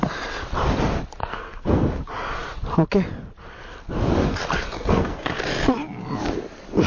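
Heavy panting and grunting from people straining to lift a fallen, luggage-laden motorcycle out of shallow water, in repeated short breaths. A single spoken word about two and a half seconds in.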